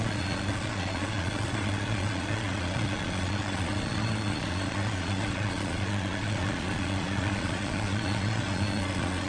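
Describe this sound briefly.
Arçelik 7103 Y front-loading washing machine running with a steady electric hum.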